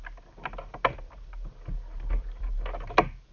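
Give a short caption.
Double-bladed kayak paddle dipping and splashing through the water stroke after stroke, with water dripping from the blades, beside a Vibe Yellowfin 100 sit-on-top kayak.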